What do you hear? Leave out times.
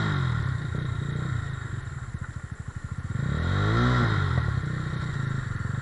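Mahindra Mojo 300 motorcycle's single-cylinder engine running at low speed over rough ground. Its note rises and falls with three throttle openings.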